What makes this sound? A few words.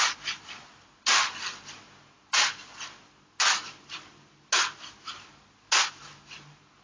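juggling ball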